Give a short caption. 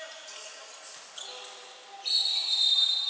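A basketball bouncing on a hardwood court, with sharp impacts of dribbles and passes and players' indistinct calls and shouts, echoing in a large gym.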